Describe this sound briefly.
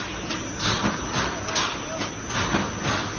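Automatic wire mesh welding machine making 358 anti-climb fence mesh.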